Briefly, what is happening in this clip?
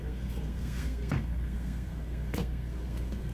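Trading cards being handled and dealt by hand onto piles on a table.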